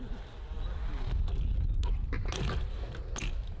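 A BMX bike rolling on concrete, with a few sharp knocks as it strikes a rail and lands, under a loud low rumble.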